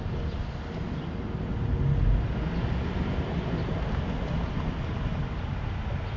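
Wind rumbling and buffeting on the camera's microphone outdoors, a low, uneven rumble that swells briefly about one and a half seconds in.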